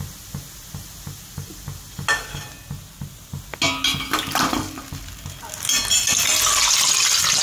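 A steel ladle clinks against a metal pot a few times, then a loud hissing sizzle lasts about two and a half seconds as freshly fried gulab jamuns, hot from the oil, go into the sugar syrup.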